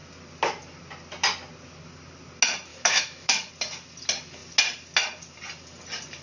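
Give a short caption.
A metal spoon scraping and clinking in a metal wok as chopped garlic is stirred in hot oil, in separate short strokes.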